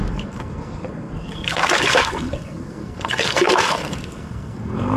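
A hooked trout thrashing at the surface beside the kayak, making two loud splashes about a second and a half apart as it fights the line.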